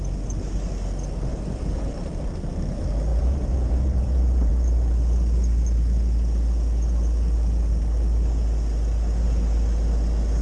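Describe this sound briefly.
Willys Jeep driving on a wet road, heard from inside the cab.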